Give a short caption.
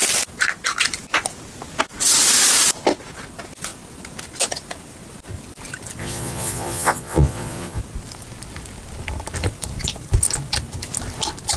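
Fingers squishing and kneading fluffy slime mixed with foam beads in a bowl, giving a run of small crackling crunches and squelches.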